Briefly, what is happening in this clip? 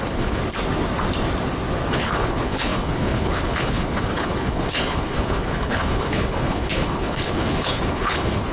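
Close-miked mouth sounds of a person chewing a mouthful of Big Mac.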